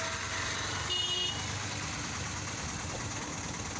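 Swaraj tractor diesel engines running steadily, with a brief high tone about a second in.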